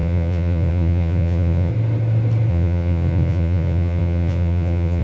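Worcester gas boiler firing, a steady low hum from its fan and burner. The boiler is still running with the timer and all controls off, overheating as its flow temperature climbs past 90 degrees.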